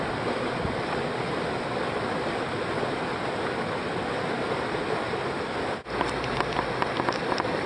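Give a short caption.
Rushing whitewater of a river's standing wave, a steady churning wash of water.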